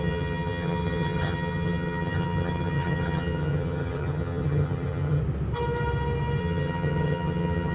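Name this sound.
ship horn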